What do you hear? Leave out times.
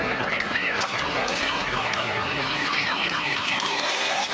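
Rumble and crackle of a high-rise building coming down in an explosive demolition.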